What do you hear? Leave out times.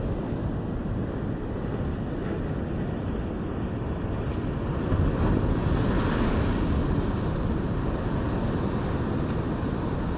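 Surf breaking over a rocky shore: a steady wash of sea.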